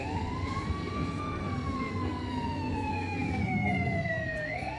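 A siren wailing: its pitch sweeps up quickly, falls slowly over about four seconds, then sweeps up again near the end.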